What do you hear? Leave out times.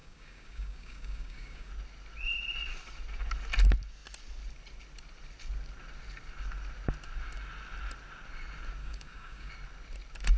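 Downhill mountain bike riding fast over a rough, leafy dirt trail, heard from a helmet camera: wind rumbling on the microphone, with the rattles and sharp knocks of the bike hitting roots and bumps.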